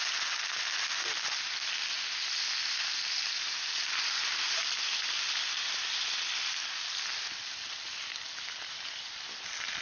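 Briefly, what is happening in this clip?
Lamb chop and hedgehog mushroom pieces frying in a cast iron pan over a campfire.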